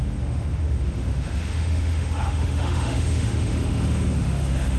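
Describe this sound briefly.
Ferrari F8 Spider's twin-turbo V8 running at low revs as the car rolls slowly away, a loud, steady deep drone with slight rises and dips in pitch. Voices of onlookers are heard over it.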